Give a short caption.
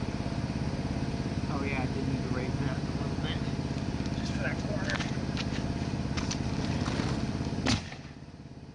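A steady motor drone.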